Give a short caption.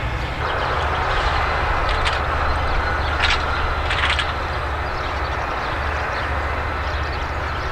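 Claas Axion 960 tractor's six-cylinder diesel engine running steadily under load while pulling an eight-furrow mounted plough with packer through the soil.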